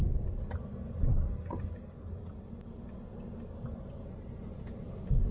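Road and engine rumble of a small Toyota Yaris sedan on the move, heard from inside the cabin. The low drone is steady, with a couple of louder low thumps about a second in and again near the end.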